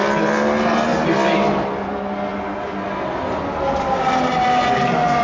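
Two 2014 Formula One cars with 1.6-litre V6 turbo-hybrid engines running past together. The engine note dips about one and a half seconds in, then swells again with its pitch falling near the end.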